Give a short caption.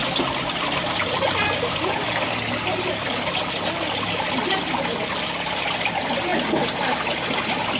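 Steady trickle of running water at a small trout pond.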